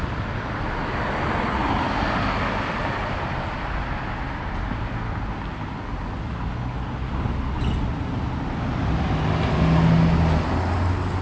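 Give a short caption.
Street traffic: vehicles passing on the road in a steady wash of road noise.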